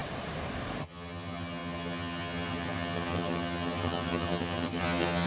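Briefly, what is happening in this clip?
Ocean surf washing over a rocky shore: a steady rush of noise that shifts level in abrupt steps.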